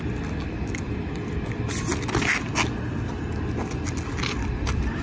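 Sparring boxers' gloves and sneakers on asphalt: a few short sharp slaps and scuffs, the loudest a smack about two and a half seconds in, over a steady low outdoor rumble.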